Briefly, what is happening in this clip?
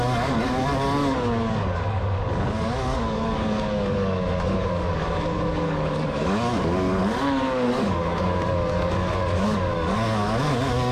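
2017 Husqvarna TC250 two-stroke motocross engine under hard riding on a dirt track.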